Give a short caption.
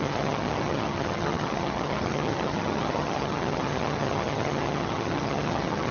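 Shallow rocky river flowing, a steady rushing of water that does not change.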